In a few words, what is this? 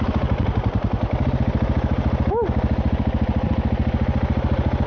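motorcycle engine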